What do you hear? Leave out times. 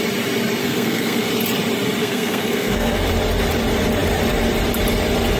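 Shrimp frying in a wok while a wooden spatula stirs them.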